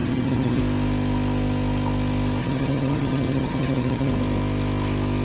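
Nescafé Dolce Gusto capsule coffee machine's pump running steadily with a loud, vibrating hum while it dispenses coffee into a mug.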